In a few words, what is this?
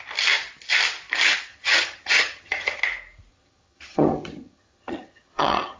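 spice mill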